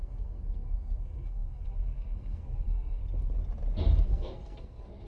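Dashcam car cabin sound: a steady low rumble of engine and road, with a faint regular ticking. About three and a half seconds in, a short loud burst of noise comes as a car skidding on the icy road collides ahead.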